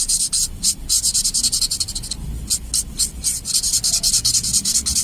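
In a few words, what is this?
marker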